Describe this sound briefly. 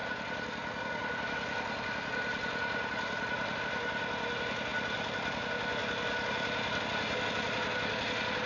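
Kubota ZT120 single-cylinder diesel engine on a two-wheel walking tractor, running steadily under load while ploughing a muddy paddy. It grows gradually louder as the tractor comes closer.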